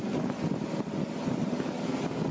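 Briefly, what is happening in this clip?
Open roll-caged off-road buggy driving fast over a dirt road: its engine runs steadily under heavy wind noise on the microphone, with frequent knocks and rattles from the rough ground.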